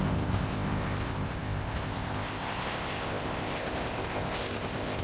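Zenit-3SL rocket engines at liftoff: a loud, steady rumble with a dense low end and an even hiss above.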